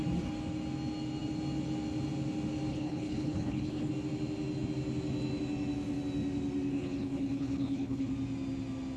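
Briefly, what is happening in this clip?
Karosa B951E city bus heard from inside the passenger area: the engine and drivetrain whine climbs in pitch as the bus accelerates.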